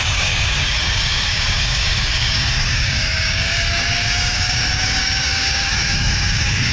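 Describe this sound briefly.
Zipline trolley pulleys running fast along a steel cable: a steady, slightly wavering high whine over heavy rushing-wind rumble.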